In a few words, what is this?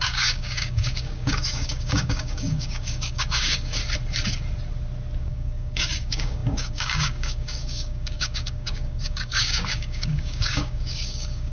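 paper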